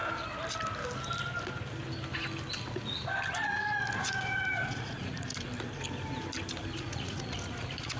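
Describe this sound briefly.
Chickens in the yard: hens clucking with short repeated notes, and a rooster crowing.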